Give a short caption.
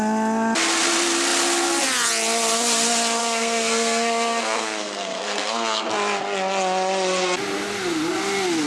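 Several hill-climb race car engines heard one after another, each running at high revs, climbing in pitch through the gears and dropping sharply on lift-off and downshifts.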